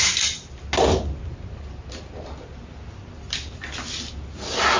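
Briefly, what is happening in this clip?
Short rustles of poly burlap deco mesh and craft tools being handled.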